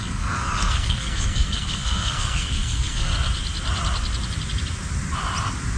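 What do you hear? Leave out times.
Birds calling: several harsh, caw-like calls.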